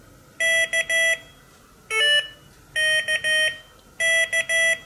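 Morserino-32 Morse trainer's small speaker beeping the letter K (dah-dit-dah) three times, as the letter is keyed on its paddle with the squeeze technique, with a single short beep between the first and second K.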